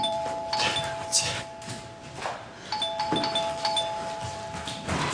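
Two-note doorbell chime, a higher note then a lower one, rung at the start and again about three seconds later, with scattered thumps and clatter between the rings.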